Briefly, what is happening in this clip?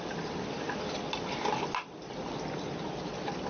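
Screwdriver and loose metal parts clinking, tapping and scraping against the rusty steel housing of an old ceiling fan motor as it is taken apart, in a string of sharp, irregular clicks.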